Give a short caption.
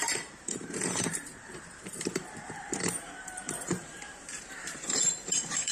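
Irregular metallic clinks, scrapes and knocks as a pipe wrench and the iron plunger assembly of a hand pump are handled while a new plastic cup washer is fitted and tightened.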